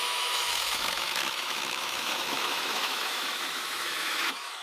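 Milwaukee M12 Fuel Hatchet 6-inch cordless pruning saw running its chain through a small branch: a steady motor whine over the rasp of the chain in the wood. It is released and winds down about four and a half seconds in.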